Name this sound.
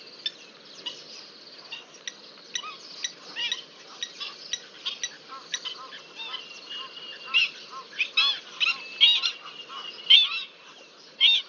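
wild dog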